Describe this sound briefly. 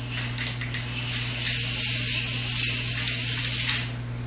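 Small toy RC car driven in short bursts across a tile floor, its little electric motor and wheels making a hissing whir.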